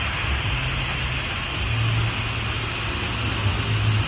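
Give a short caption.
Crickets chirring steadily in a dense high chorus at two pitches.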